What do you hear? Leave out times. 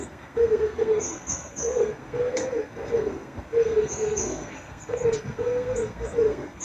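Long-tailed tits calling: high, thin, repeated notes with short trills.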